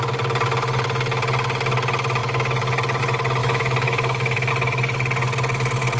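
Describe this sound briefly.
Electric scroll saw running at a steady speed, its blade sawing through a small block of wood.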